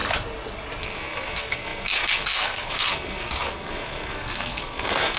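A dog crunching crisps: a few short bouts of dry crackling chewing, near the start, in the middle and near the end.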